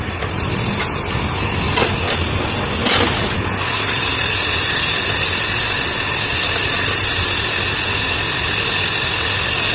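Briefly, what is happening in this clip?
LPG gas torch flame hissing steadily as it melts aluminium filler rod into a weld bead.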